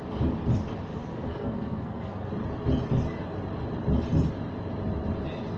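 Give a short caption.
CAF Urbos tram running along the street, heard from inside the passenger car: a steady rumble with irregular low thumps.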